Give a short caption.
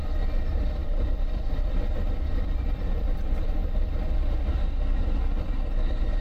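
JR West electric train running steadily at speed, heard from inside the front car: a constant low rumble of wheels on the rails with steady motor tones running through it.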